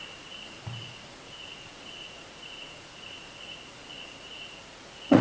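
A cricket chirping steadily in the background, a short high chirp about three times a second. Shortly before the end a brief, louder thump cuts in.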